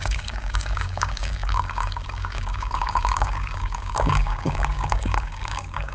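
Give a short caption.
Water being poured into a teapot to brew tea: a continuous splashing pour with many small drips and spatters.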